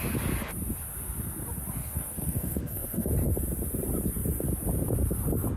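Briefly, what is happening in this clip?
Wind buffeting an outdoor microphone, a gusty low rumble that rises and falls in strength, over a faint steady high hiss.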